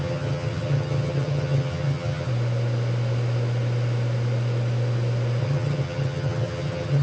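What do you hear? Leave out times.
Steady low hum with a faint even hiss underneath, unchanging throughout: background room tone with no distinct event.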